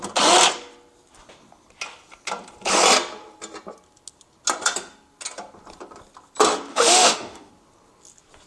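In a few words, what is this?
cordless drill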